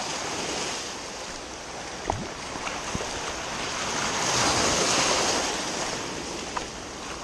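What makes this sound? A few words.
waves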